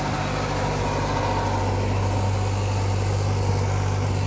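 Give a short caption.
New Holland 3600-2 tractor's three-cylinder diesel engine running steadily while pulling a rotary tiller through the soil.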